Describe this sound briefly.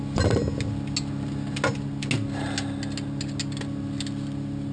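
Hand wrenches working the bolts of a car's front disc brake caliper: scattered metallic clicks and knocks of tools on the bolts.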